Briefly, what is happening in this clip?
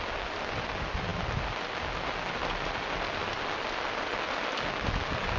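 Thunderstorm: steady rain falling.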